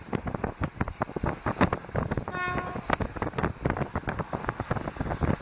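Wind buffeting the microphone at the window of a moving train, with rail running noise. About two and a half seconds in, a short single-pitched train horn note sounds.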